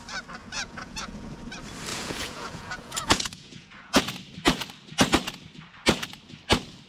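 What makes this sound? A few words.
geese and shotguns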